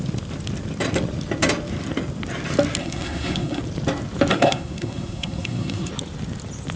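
Campfire wood fire crackling and popping, with scattered small clicks and a sharper knock about four and a half seconds in.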